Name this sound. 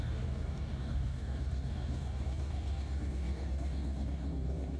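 car engine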